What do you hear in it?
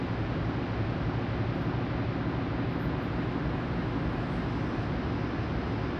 Sound effects > Other
End-of-the-world environment (Ambiente do fim do mundo) no tail
This is an effect to use for: anguish, evil, bad things, shortness of breath, madness, irritation, dread, terror, cemetery, bleeding, and even the end of times.
ambiente, anguish, angustia, dor, environment, Espaco, pain, space, subterrneo, Tensao, tension, terror, underground